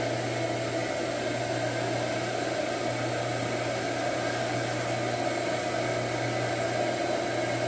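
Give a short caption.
Carpet shampoo extractor's vacuum motor running steadily while its floor wand is worked over the carpet.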